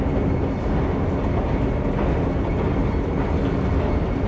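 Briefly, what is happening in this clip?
Steady low rumble of an underground metro station.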